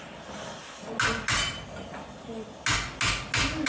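Claw hammer striking a torch-heated steel bar, sharp metallic blows: two about a second in, then a steady run of about three blows a second from near three seconds in.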